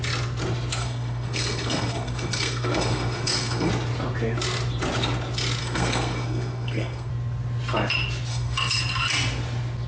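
Ratchet wrench with a pipe extension clicking as it turns the screw of a bench-mounted strut spring compressor, a few clicks a second, tightening down on a coil spring. Near the end come three sharper metallic clanks that ring briefly, the last the loudest.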